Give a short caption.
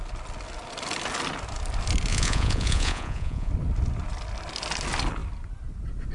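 Road racing bicycles clattering over cobblestones as riders pass close by.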